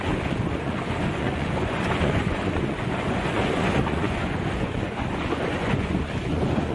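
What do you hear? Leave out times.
Turbulent, foaming water rushing down a concrete-lined canal in a steady noise, with wind buffeting the microphone.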